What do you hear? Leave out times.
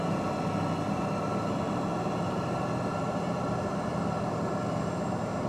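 Diesel engine of a 2022 Hongyan Genlyon C500 8x4 dump truck running steadily as the truck drives slowly around at low speed.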